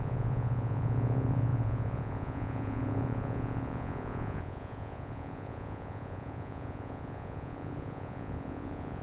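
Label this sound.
engine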